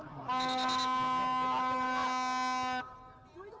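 A horn blown in one long, loud, steady blast of about two and a half seconds, starting and cutting off abruptly.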